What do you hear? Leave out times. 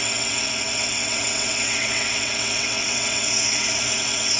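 Nebulizer compressor running steadily, a motor hum with a whine, under an even hiss of air and medication mist through the mask.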